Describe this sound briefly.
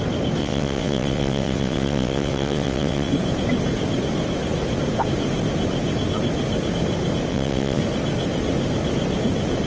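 Steady rush of river water, with a high, fast, evenly pulsed chirping running over it.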